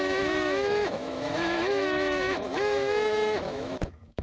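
FPV quadcopter's four brushless motors and propellers whining at a steady pitch that dips and rises several times with the throttle. Just after four seconds the whine stops abruptly, followed by a few sharp clicks.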